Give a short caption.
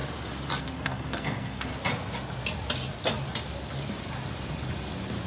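Diced vegetables sizzling in a steel wok over a gas burner, with repeated sharp metal clinks and scrapes of a spatula and spoons against the wok and small seasoning bowls.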